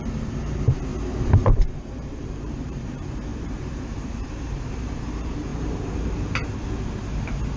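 A steady low rumbling hum with a few sharp knocks, the loudest two a little after one and a half seconds in; the hum cuts off abruptly near the end.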